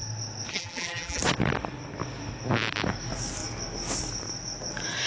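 A cricket chirring steadily in the background, one high-pitched unbroken tone. Two brief noises cut across it, about one and a half and two and a half seconds in, the second the louder.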